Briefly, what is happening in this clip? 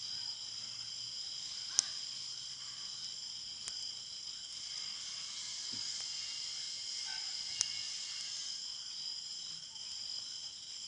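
Steady chorus of insects, a continuous high-pitched drone in several bands.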